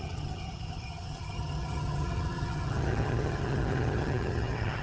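Night-woods ambience: a constant deep rumble under faint steady cricket chirping, with a rush of rustling noise swelling from a little past halfway.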